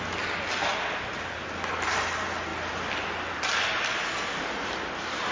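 Ice hockey play heard from the stands: skate blades hissing and scraping on the ice, swelling every second or so, over a steady low hum.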